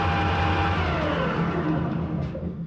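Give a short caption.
Metal lathe running with its chuck spinning.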